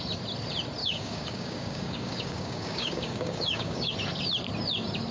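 Chicks peeping: short, high-pitched notes that slide downward, repeated irregularly with a brief lull in the middle.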